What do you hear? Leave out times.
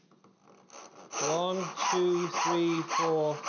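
Western handsaw cutting a pine block with a steady back-and-forth rasp.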